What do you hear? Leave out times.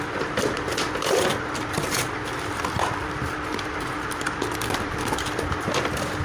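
A cardboard-and-plastic toy box being handled and opened: scattered taps and clicks.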